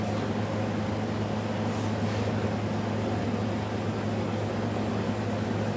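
Steady low machine hum with an even hiss, like a fan or cooling unit running.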